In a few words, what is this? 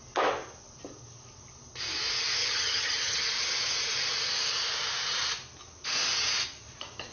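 spray can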